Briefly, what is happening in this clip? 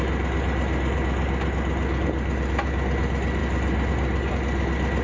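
Diesel engines of tracked self-propelled howitzers running steadily with a deep hum, the sound changing with each cut.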